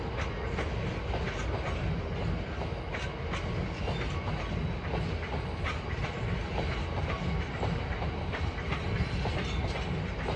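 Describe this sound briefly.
Freight train of red open box wagons rolling past, the wheels clattering over rail joints with a steady rumble.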